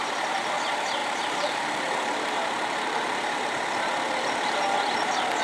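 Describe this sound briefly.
Steady outdoor background noise of distant vehicles, with faint short high chirps here and there.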